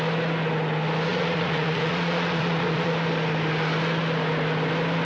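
Heavy industrial machinery running: a steady, unchanging drone, a constant low hum over a broad rushing noise.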